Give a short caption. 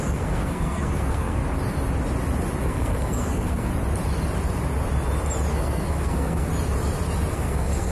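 Outdoor ambience: a steady low rumble.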